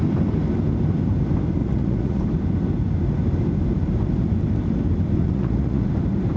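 Cabin noise of a Boeing 737-800 on final approach: the steady low rumble and rush of its CFM56-7B engines and the air streaming past the fuselage, heard from inside.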